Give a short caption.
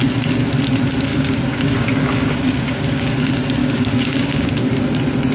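Fried rice with spinach and peas sizzling in a nonstick frying pan as it is stir-fried.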